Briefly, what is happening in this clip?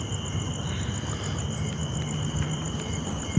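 Crickets chirping in a steady high trill, the upper note finely pulsing, over faint outdoor background noise.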